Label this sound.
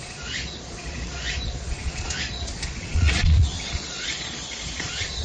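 bird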